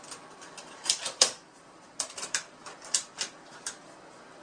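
Sharp clicks and knocks from handling a metal UV exposure unit for a PCB: a loud cluster about a second in, then a run of quicker clicks over the next two seconds.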